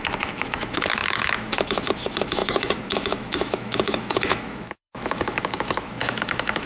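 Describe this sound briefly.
Typing sound test on a Yunzii IF98 full-size gasket-mounted mechanical keyboard with PBT keycaps, its case stuffed with a t-shirt and its stabilizers clipped, sanded and relubed: a steady stream of key clacks with faster, louder runs of typing.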